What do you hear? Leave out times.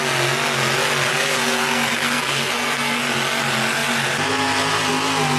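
Pulling trucks' engines running at full throttle as they drag a weight-transfer sled, several separate pulls cut one after another.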